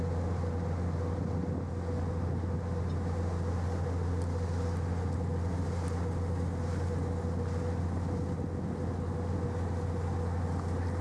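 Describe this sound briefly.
Steady low drone of a car ferry's engines heard from the open deck, with rushing wind and water noise.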